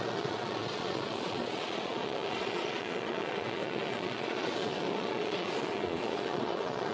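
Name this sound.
firework fountain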